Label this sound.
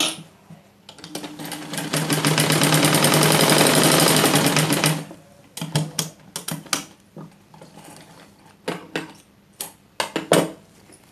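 sewing machine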